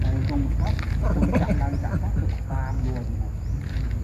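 People talking, in words the transcript does not catch, over a steady low rumble.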